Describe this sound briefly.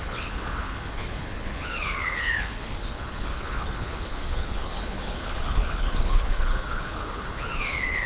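Woodland birdsong.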